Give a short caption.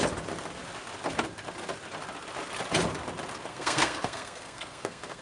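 Cardboard and plastic packaging rustling and crackling as it is handled and crushed, with a few sharper crackles spread through.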